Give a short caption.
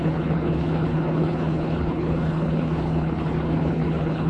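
Skid steer engine idling steadily with a constant low hum.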